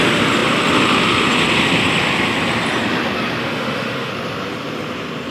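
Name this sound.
truck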